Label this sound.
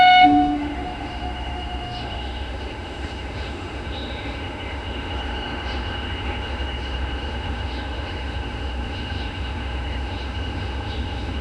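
train horn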